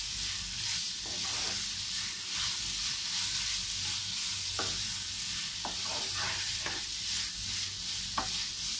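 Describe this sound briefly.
Grated carrot and milk powder sizzling steadily in a nonstick frying pan while a wooden spatula stirs it, scraping and knocking against the pan now and then.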